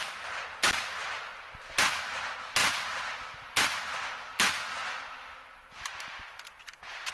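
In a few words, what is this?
rifle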